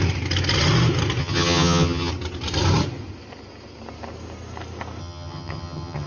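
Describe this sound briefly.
Low vehicle engine noise during a tow on a strap.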